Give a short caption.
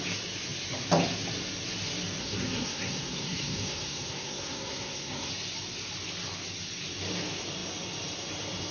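Steady hiss of a water tap running in the background of a grooming salon.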